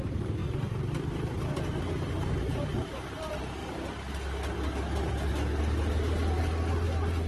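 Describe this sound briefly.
Open-frame off-road buggy driving on a dirt track: the engine runs steadily under heavy rushing road and wind noise in the open cab.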